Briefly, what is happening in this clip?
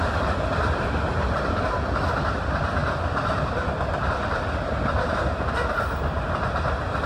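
Freight train led by two CSX diesel-electric locomotives approaching and passing, the engine rumble growing steadily louder.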